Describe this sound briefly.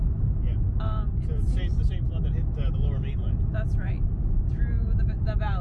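Steady low rumble of road and engine noise inside a moving car's cabin, with people talking over it.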